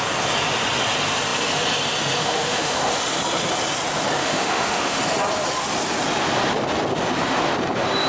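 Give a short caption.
Steam locomotive No. 85 'Merlin', a GNR(I) compound 4-4-0, and its train of coaches passing close by at low speed, with a steady loud rolling of wheels on rail and a few clicks at the rail joints.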